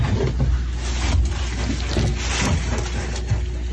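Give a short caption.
Steady low machinery hum in a boat's engine room.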